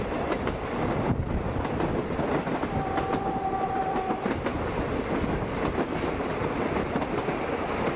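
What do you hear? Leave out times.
Passenger train carriage running steadily along the track, heard from its open doorway: a continuous loud rumble and rattle of wheels on rails.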